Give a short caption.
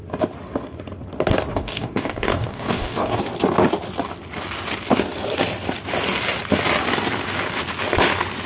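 Clear plastic wrapping crinkling and tearing as it is pulled off a cardboard toy-car kit box, with scattered sharp clicks.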